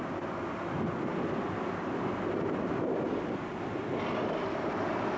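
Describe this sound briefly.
Double-decker bus's diesel engine running as it moves off and drives past, with street traffic around it.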